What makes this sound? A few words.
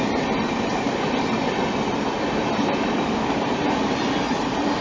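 passing train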